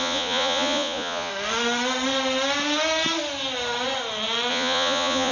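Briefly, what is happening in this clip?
Small nitro engine of a Sportwerks Chaos 1/16-scale RC buggy, revving up and down continuously as it is driven around the track.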